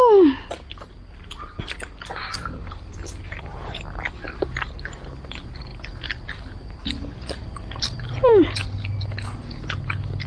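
Close-up biting and chewing of a sesame-coated fried glutinous-rice donut with bean filling, many small wet mouth clicks, and crunchy bits in the dough. A short voice-like sliding sound comes right at the start, and a falling one about eight seconds in.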